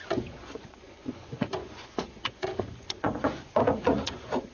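Water splashing and sloshing as a hooked giant freshwater stingray flaps its wing edge at the surface beside the boat, in irregular short splashes that grow louder and more frequent toward the end.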